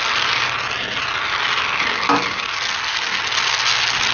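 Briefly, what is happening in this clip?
Gas torch flame hissing steadily as it heats the soldered seam of a tractor radiator's tank, with a few sharp clicks now and then.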